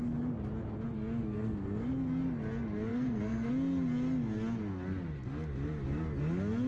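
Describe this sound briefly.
Snowmobile engine revving up and easing off again and again as the throttle is worked through deep powder.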